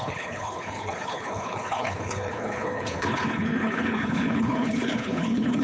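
A few sharp metal clicks as a motorcycle cylinder is set up on a cylinder boring machine, then a steady machine hum that starts about three seconds in and grows slowly louder.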